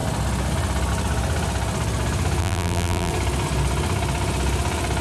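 A small passenger boat's engine running steadily, a fast even chugging, with the rush of water from the boat's wake.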